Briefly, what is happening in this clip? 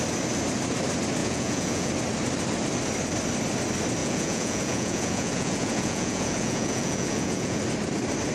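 Bank of large belt-driven exhaust fans in a tunnel-ventilated broiler house running steadily: a loud, even rush of moving air, with a faint high steady tone above it.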